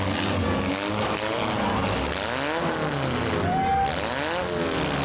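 Several four-cylinder demolition derby car engines revving up and down together, their pitches rising and falling over one another as the cars manoeuvre and ram. A short high steady whine comes about three and a half seconds in.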